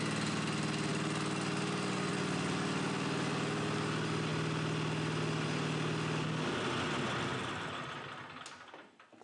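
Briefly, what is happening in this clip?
Cardboard rustling as it is handled.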